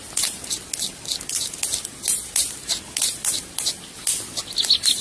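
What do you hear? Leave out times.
Small kindling fire in a stone fire ring crackling with sharp, irregular snaps throughout. A bird chirps briefly now and then above the crackle.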